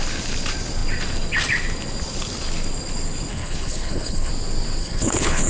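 Rainforest insects trilling steadily at a high pitch, with a brief bird call about one and a half seconds in. Near the end the insect tone grows louder and footsteps on a dirt trail with leaf litter begin.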